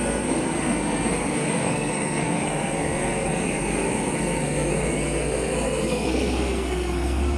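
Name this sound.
truck engine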